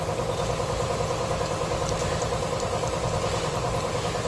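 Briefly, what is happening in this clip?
Machine motor running steadily, with a fast regular pulse and a steady hum.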